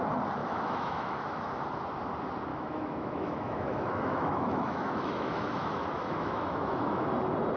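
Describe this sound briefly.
Jet airliner on landing approach: a loud, broad roar that swells and eases.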